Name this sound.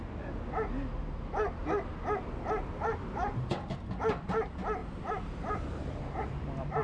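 dog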